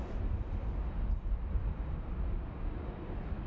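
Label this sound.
jet engine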